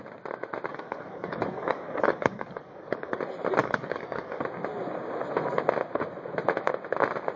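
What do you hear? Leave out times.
Fireworks display.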